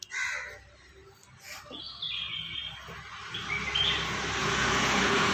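Small birds chirping in short calls, with a steady hiss that grows louder over the last couple of seconds.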